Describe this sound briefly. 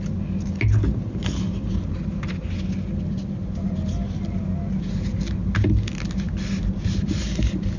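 Paper being handled.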